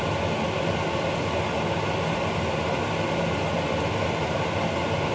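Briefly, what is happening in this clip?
A steady, even kitchen hum.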